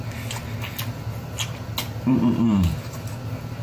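Wet mouth smacks and lip clicks of someone eating a burger and licking his fingers, with a short hummed 'mmm' moan falling in pitch a little over two seconds in.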